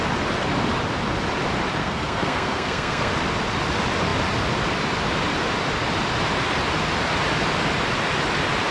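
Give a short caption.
Ocean surf washing onto a sandy beach, a steady rush of breaking waves.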